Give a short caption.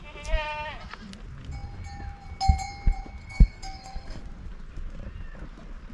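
Sheep bleating.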